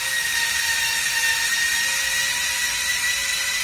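Small electric screwdriver whining steadily as it drives an M3 grub screw into a 3D-printed plastic part, the screw cutting its own thread in the plastic by friction as it goes in.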